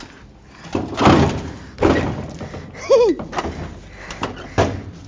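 Rusted steel rear bumper of a 1996 Dodge Ram 1500 being shaken and wrenched loose from its cut mounts: a few heavy metal thunks and clanks, the loudest about a second in.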